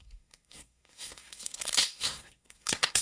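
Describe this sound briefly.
Hands kneading, pressing and folding a large lump of clear slime mixed with eyeshadow and glitter.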